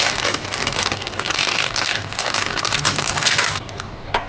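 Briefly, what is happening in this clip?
Plastic packaging crinkling and rustling as an item is unwrapped, a dense run of crackles.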